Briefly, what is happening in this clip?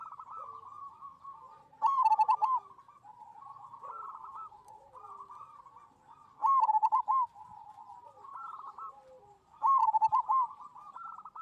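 Zebra dove (perkutut) singing.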